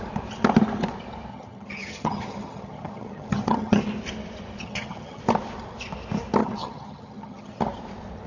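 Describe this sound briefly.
Tennis rally on a hard court.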